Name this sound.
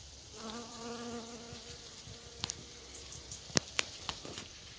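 honeybee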